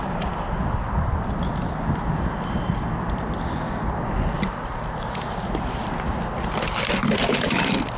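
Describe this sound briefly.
Handling noises on a kayak as a landed flounder is worked out of a rubber landing net.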